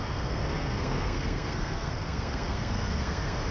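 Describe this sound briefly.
Heavy city road traffic on a wet road, heard from a bicycle: a steady rumble of engines and tyre hiss.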